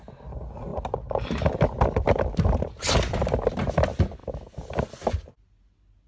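Phone microphone handling noise: rubbing, rustling and knocks as the phone is carried and moved close against the face, cutting off suddenly near the end.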